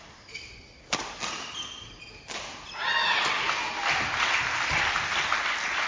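Badminton rally: sharp racket strikes on the shuttlecock about every second and a half, with short shoe squeaks on the court floor. From about two and a half seconds in, a loud, steady crowd noise rises and carries on over the play.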